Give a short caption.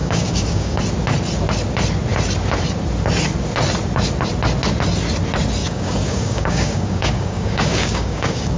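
Chalk writing on a blackboard: a quick, irregular string of sharp taps and short strokes as a formula is written out.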